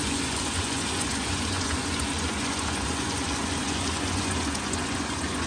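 Vegetables sizzling in hot oil in a wok as they stir-fry: a steady hiss with faint crackles, over a low steady hum.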